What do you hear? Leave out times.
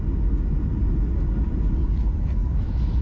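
Cabin noise of a Boeing 737-900ER on the runway: steady low rumble of its CFM56-7B engines and wheels.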